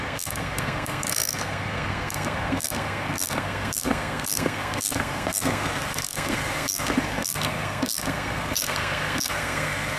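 Hand ratchet wrench clicking in short bursts, about two strokes a second, as the bolts holding the supercharger to the engine's cylinder heads are run down.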